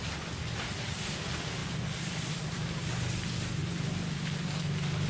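Polyester tent flysheet rustling and flapping in irregular swishes as it is pulled and spread over the tent, over a steady low rumble.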